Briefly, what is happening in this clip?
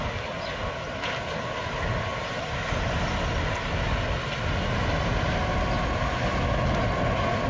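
Serbia Cargo class 661 diesel locomotive (EMD G16, with a 16-cylinder two-stroke EMD 567 engine) approaching along the track. Its engine drone and rumble grow steadily louder.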